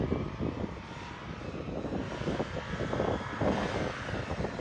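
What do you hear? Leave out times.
Small drone's propellers whining over wind rumbling on the microphone.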